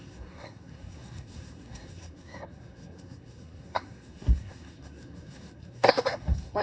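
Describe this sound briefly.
A baby laughing and babbling in short separate bursts.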